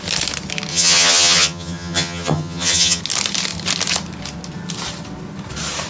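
Clear plastic packaging sleeve crinkling as paper planner inserts are pulled out of it, in bursts over the first few seconds, with a light knock about two and a half seconds in, then quieter handling.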